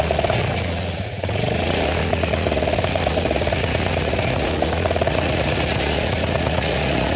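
Yamaha Grizzly 450 ATV engine pulling under throttle through deep mud with the differential lock engaged, its pitch rising and falling with the throttle. It eases off briefly about one and a half seconds in, then picks up and pulls steadily again.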